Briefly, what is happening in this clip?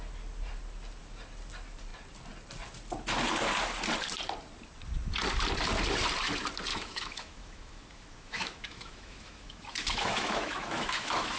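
A dog splashing in shallow water in a plastic paddling pool, in three bouts of splashing with quieter pauses between.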